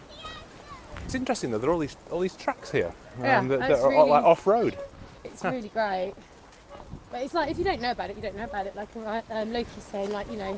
Efford Walk Two: About Roman path - About Roman path